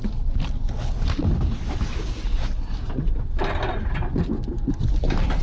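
Cardboard mattress boxes being shoved off a cart and slid onto a cargo van's floor: scraping and sliding with several knocks.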